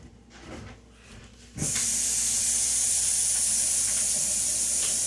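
A kitchen tap is turned on about one and a half seconds in and water runs steadily for hand washing, a loud even hiss.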